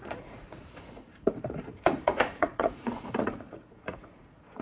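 Hard plastic clicking and knocking from a Chevrolet Silverado headlight assembly being handled, with a quick run of sharp clicks through the middle.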